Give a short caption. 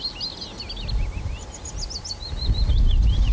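A songbird singing faintly: a fast, continuous string of high chirps and short trills.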